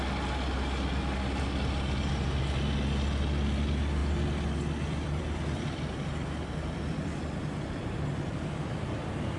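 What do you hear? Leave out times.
Scania R580 truck's V8 diesel engine running with a steady low drone as it hauls a heavy lowboy trailer past, loaded with a CAT 740 articulated dump truck. Road traffic runs underneath.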